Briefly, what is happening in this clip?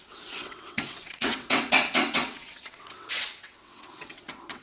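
Copper conductor strips being slid out of aluminium track-lighting extrusions: metal scraping and rubbing along the channel in irregular bursts, with clinks and clatter as the lengths knock together.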